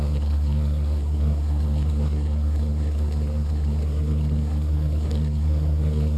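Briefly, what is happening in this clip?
Cessna 152's four-cylinder Lycoming piston engine and propeller running steadily at takeoff power, heard from inside the cabin during the takeoff roll on grass.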